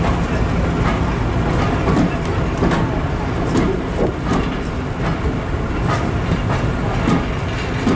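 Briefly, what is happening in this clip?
Class 52 'Western' diesel-hydraulic locomotive running through the station with its twin engines humming steadily.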